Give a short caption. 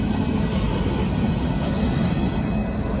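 Freight train of covered hopper cars rolling past at a grade crossing: a steady rumble of steel wheels on the rails.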